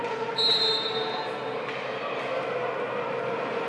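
A referee's whistle blows once, a shrill steady blast of about a second starting about half a second in, signalling the serve. Underneath is the steady background noise of the sports hall.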